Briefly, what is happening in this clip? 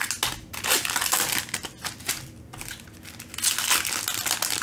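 Foil wrappers of Panini Mosaic football card packs crinkling and tearing as they are ripped open, in irregular bursts of rustling, with cards handled between them.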